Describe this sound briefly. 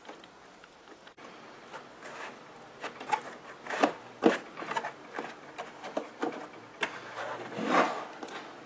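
Scattered light taps and rustles of leather and a glue brush being handled.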